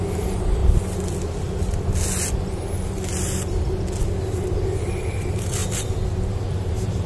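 A few short rustling scrapes, two close together about two to three and a half seconds in and another near six seconds, over a steady low rumble.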